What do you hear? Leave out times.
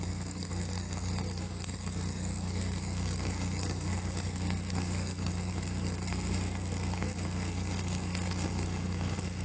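A welding machine's engine runs with a steady low hum.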